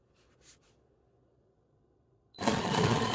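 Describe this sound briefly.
A few faint clicks.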